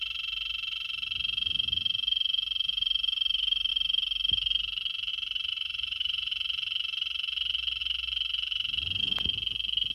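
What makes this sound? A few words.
Geiger counter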